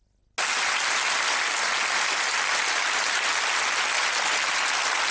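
Studio audience applauding steadily. The sound cuts out briefly for about half a second near the start, then the applause comes back in full.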